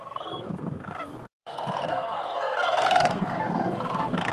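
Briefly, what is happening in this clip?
A large flock of sandhill cranes calling, many overlapping calls at once.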